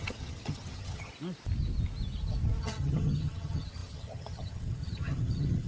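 An insect buzzing close by, with uneven low rumbling that comes in about one and a half seconds in and small high chirps.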